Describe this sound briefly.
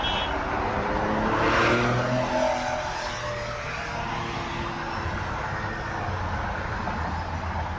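Street traffic: cars passing by one after another with steady tyre and engine noise.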